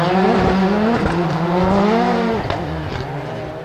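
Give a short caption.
Two 600 hp Audi S1 RX rallycross cars' turbocharged engines revving hard through a corner, their pitch rising and falling.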